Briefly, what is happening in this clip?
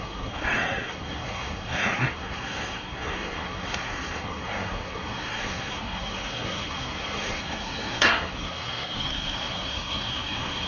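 Metal clanks and knocks of a climber moving through a steel hatch on a radio tower.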